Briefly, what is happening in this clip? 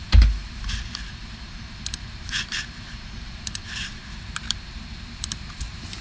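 Scattered clicks from a computer mouse and keyboard, irregularly spaced.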